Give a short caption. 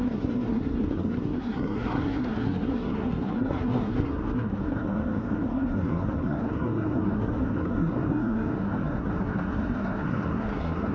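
Sport motorcycle riding at a steady cruising speed, its engine holding a constant note that drifts only slightly up and down, under heavy wind rush on the helmet-mounted camera's microphone.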